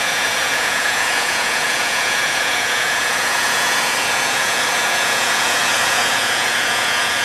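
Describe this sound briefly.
Electric heat gun blowing hot air in a steady rushing hiss, its tone wavering slightly as the nozzle is kept moving over a kangaroo hide to melt grease into the leather.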